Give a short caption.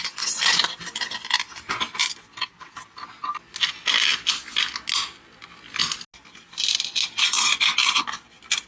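Clicks, scrapes and clinks of hand tools on rusty sheet-metal parts of a portable heater being dismantled: pliers working a rusted rod, thin metal pans being handled, a screwdriver prying at a ceramic terminal block.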